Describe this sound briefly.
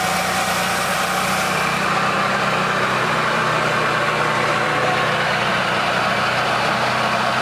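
27 hp Kohler V-twin engine of a Peterson swingblade sawmill running steadily with the saw spinning.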